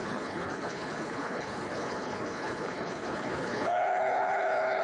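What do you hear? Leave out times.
Steam locomotive Kerr Stuart 4185's whistle.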